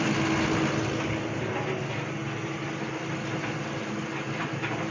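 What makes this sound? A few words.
tractor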